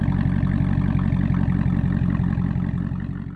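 The 5.7-litre Hemi V8 of a 2016 Dodge Challenger R/T Plus Shaker, with its muffler and resonator deleted, idling steadily and fading out near the end.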